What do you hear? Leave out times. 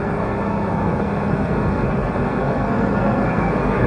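A motor vehicle engine running close by with a steady low hum.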